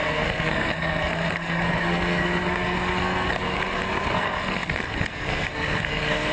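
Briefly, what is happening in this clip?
Spec Racer Ford race car's engine pulling hard at speed.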